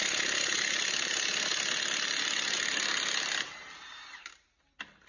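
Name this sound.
impact wrench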